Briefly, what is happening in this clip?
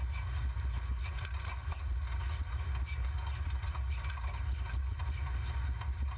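Off-road race buggy's engine idling: a loud, steady low rumble.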